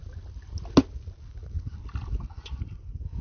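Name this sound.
water splashing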